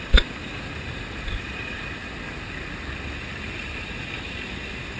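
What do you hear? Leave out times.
Muffled underwater hiss heard through a GoPro's waterproof housing, broken by a few short sharp clicks or knocks.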